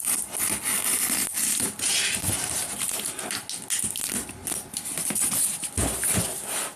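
A craft knife slitting the packing tape along a cardboard shipping box's seam: scratchy cutting, crackling tape and many small clicks and knocks as the box is handled and turned over.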